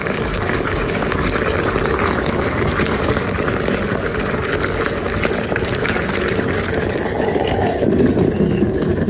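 Water boiling on the heating plate of an electric egg cooker: a steady hiss with many small crackles and pops. The water has reached the boil and is making the steam that cooks the eggs.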